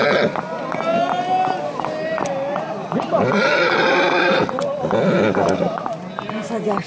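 Horse hooves clopping on an asphalt road, with two long, wavering voice-like calls over them: one at the start and one about three seconds in.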